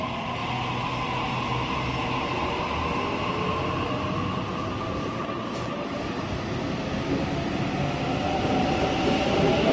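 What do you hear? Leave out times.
Sydney Trains double-deck electric train pulling out of the platform and accelerating away, its traction motors giving a whine that rises in pitch.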